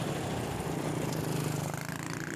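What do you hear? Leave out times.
City street traffic: a city bus passing close by with its engine running, over the steady rumble and road noise of other vehicles.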